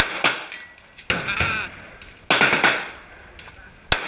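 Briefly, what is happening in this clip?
Handgun gunfire at an outdoor range.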